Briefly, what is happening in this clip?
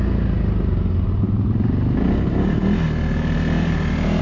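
CFMOTO CForce 1000 ATV on Camso snow tracks, its V-twin engine running under way, the pitch rising and falling again and again as the throttle is worked.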